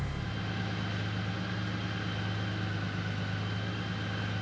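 Honda Gold Wing's flat-six engine idling: a steady low hum.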